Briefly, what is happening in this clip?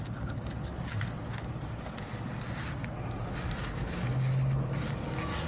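A clear zip-lock plastic bag crinkling and crackling in irregular bursts as a paper decal sheet is handled and slid into it.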